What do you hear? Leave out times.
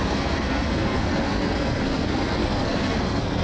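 A BNSF manifest freight train, a long string of covered hopper cars, rolling past with a loud, steady rumble of steel wheels on the rails.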